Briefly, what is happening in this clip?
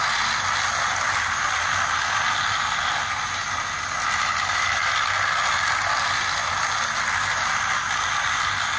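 Battery-powered plastic toy train running around a plastic track loop.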